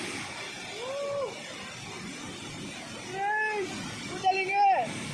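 Dam water rushing forcefully out of an open sluice gate and down the spillway, a steady roar of water. People's voices call out over it a few times.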